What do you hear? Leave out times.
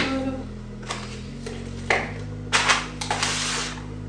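Knocks and clatter with short hissing, scrubbing noises as the inside of a refrigerator is cleaned.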